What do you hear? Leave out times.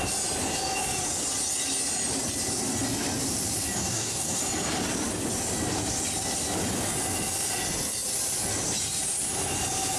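Intermodal freight cars with stacked containers rolling past on steel rails: a steady loud rumble and clatter of wheels.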